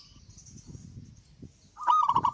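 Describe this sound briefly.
Zebra dove (perkutut) cooing.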